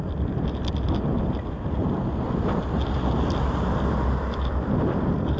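Wind rumbling on the microphone of a camera mounted on a moving bicycle, mixed with tyre and road noise, with a few scattered small rattling clicks.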